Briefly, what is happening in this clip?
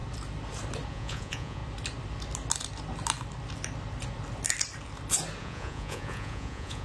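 Close-up eating sounds from a soy-marinated raw crab: shell and legs cracked and pulled apart by hand, with many sharp clicks and snaps and the mouth biting and chewing the meat.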